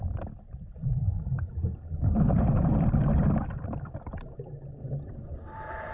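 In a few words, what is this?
scuba regulator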